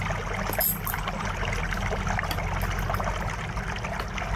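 Small clicks and taps of a glued-down laptop battery being gripped and pried against the chassis, with one sharper click about a second in. Underneath runs a steady crackly hiss and a low hum.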